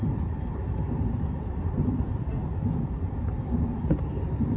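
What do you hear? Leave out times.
Rapid Marine Liner electric train running at speed, heard from inside the carriage: a steady low rumble with scattered light clicks.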